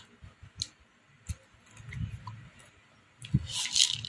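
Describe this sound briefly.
A toddler's mouth noises close to the microphone: scattered soft clicks and smacks as she chews and sucks on her fingers.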